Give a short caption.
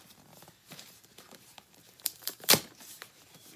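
Cardboard shipping box being pulled and torn open by hand: irregular short rips, scrapes and snaps of cardboard.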